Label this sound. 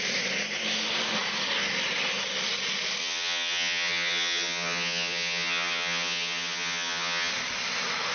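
tractor engine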